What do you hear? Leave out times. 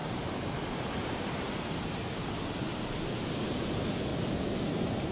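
Ocean surf breaking on a beach, with wind rumbling on the microphone.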